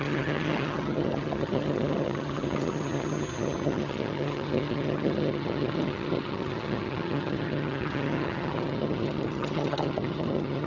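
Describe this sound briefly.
Wind rushing over the microphone and road noise from riding an Inmotion RS electric scooter, with a faint steady hum underneath.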